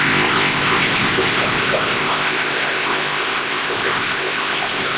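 Water running hard from a bathtub tap into a shallow bath, a loud, steady rush.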